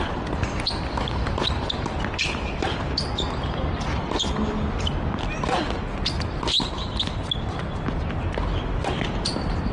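Tennis rally on a hard court: a tennis ball struck by rackets and bouncing on the court, heard as a series of sharp pops roughly a second apart.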